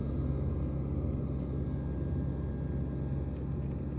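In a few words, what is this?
engine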